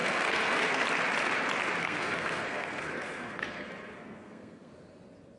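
Audience applauding, the clapping dying away over about four seconds.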